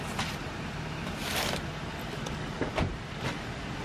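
Cardboard cases of snack boxes being shifted and set down in a loaded vehicle's cargo area, with a rustle about one and a half seconds in and a knock about three seconds in, over a steady low rumble of a vehicle.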